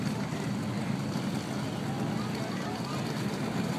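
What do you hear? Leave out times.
Engines of several dirt-track race cars running steadily as the pack circles the oval, a constant low hum heard from the grandstand, with voices of people nearby over it.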